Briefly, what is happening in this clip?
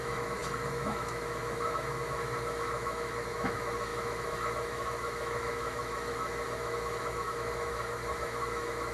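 HVAC vacuum pump running with a steady hum, pulling vacuum through a mason-jar catch chamber on a brake bleeder line.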